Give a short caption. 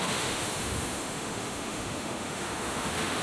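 Atlantic Ocean surf on a sandy beach: a constant wash of breaking waves.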